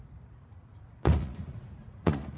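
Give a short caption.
Aerial fireworks.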